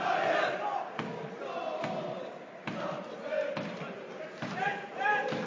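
Shouting and chanting voices from football players and fans during a match in play. Three sharp thuds of the ball being kicked come at intervals through it.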